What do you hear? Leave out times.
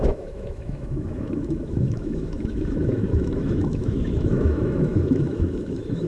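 Underwater ambient noise picked up by a submerged camera: a steady, muffled low rumble of moving water.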